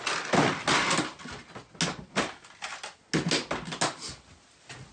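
A string of knocks and clatters, the loudest about half a second in and another bunch around three and a half seconds: objects on a cluttered workbench being moved about and picked up while rummaging for small parts.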